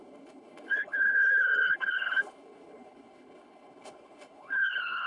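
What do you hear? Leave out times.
Laying hens calling in drawn-out, whining squawks, about nine calls with pauses between them, as two hens crowd into the same straw nest box to lay.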